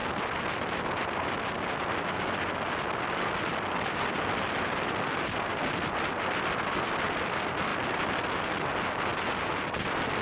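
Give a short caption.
Steady wind rush over the camera microphone of a motorcycle riding at road speed, with the bike's running noise blended into it.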